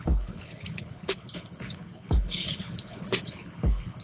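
Close-up wet chewing and mouth smacking from someone eating a bite of cheeseburger. Three soft low thumps come at intervals of about a second and a half, with a few small clicks between them.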